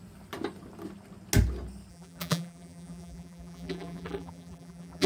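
Stovetop cooking sounds over a steady low hum: scattered sharp clicks and soft pops while oil heats in a small tempering pan on a gas burner, with one heavier thump about one and a half seconds in.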